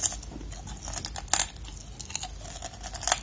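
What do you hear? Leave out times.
Potato chips crunched and chewed close to the microphone.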